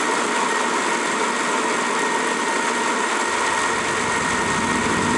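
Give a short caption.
Chevrolet S10 pickup engine idling steadily soon after a cold start, with no lifter tick to be heard after an engine flush.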